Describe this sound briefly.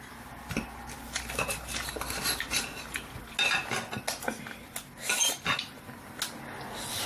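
A metal knife and fork scraping and clinking against a ceramic plate as a sausage is cut, in irregular clinks and scrapes.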